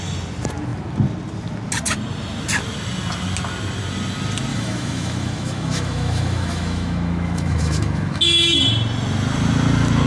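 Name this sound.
vehicle horn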